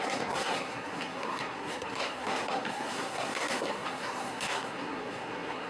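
Stiff paper gift bag crinkling and rustling in a quick series of sharp bursts as a cat wriggles her way inside it; the rustling stops about four and a half seconds in.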